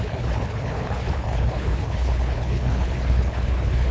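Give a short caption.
Small boat's motor running steadily as a low hum, with wind rushing over the microphone.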